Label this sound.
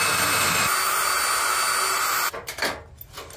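power tool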